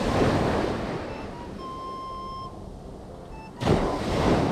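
Waves breaking on a sandy beach, twice, about four seconds apart. Each is a sudden rush of surf that fades over a second or two.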